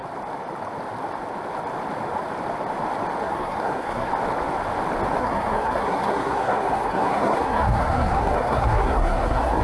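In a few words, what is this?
creek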